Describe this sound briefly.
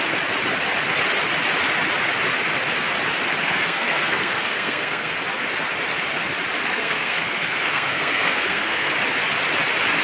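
Heavy rain mixed with strong wind pouring steadily onto a hut's tarpaulin roof: a dense, even hiss with no let-up.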